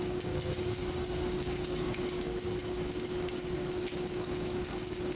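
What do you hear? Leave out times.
CO2/MIG wire-feed welding arc sizzling and crackling steadily, over a steady hum.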